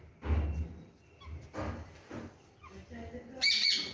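Alexandrine parakeet giving one short, loud, harsh squawk near the end, after a thump about half a second in and softer voice-like sounds from the birds.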